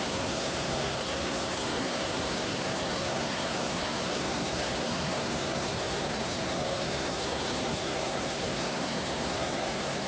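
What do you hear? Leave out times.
Heavy rain mixed with hail pelting down, a dense, steady hiss with no breaks.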